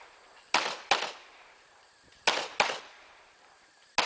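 Shotgun fired in three pairs of quick shots, the two shots in each pair about a third of a second apart and the pairs roughly a second and a half apart. Each report is sharp and loud with a short echoing tail.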